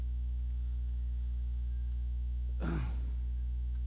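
A steady electrical mains hum throughout, with a single short cough from a person about three seconds in.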